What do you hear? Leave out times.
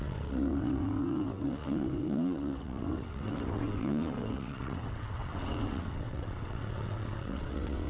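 2017 KTM 350 EXC-F single-cylinder four-stroke dirt bike with an Akrapovic exhaust, ridden hard. The engine revs up and down again and again as the throttle is opened and shut.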